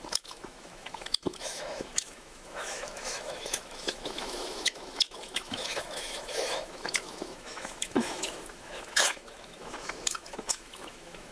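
Close-miked wet squishing of fingers mashing rice into fish curry on a plate, with frequent sharp, sticky clicks.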